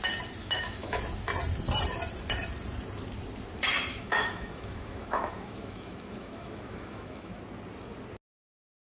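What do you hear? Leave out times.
Hot tempering oil (tadka) poured from the pan onto coconut chutney.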